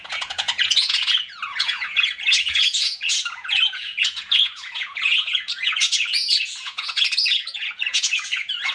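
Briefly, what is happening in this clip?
Pet budgerigars chirping, a dense, unbroken stream of short, quickly changing notes.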